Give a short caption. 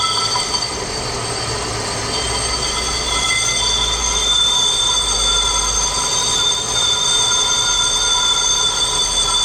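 Metal lathe turning a large steel part, the cutting tool shaving steel off the spinning workpiece with a steady, high-pitched ringing of several tones over a low machine rumble.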